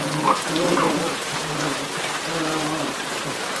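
Puppies growling over and over in short, low growls while tugging at a cloth, with a brief higher yelp or two early on, over a steady hiss.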